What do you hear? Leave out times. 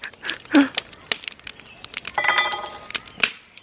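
A scatter of sharp clicks and clinks of small hard objects.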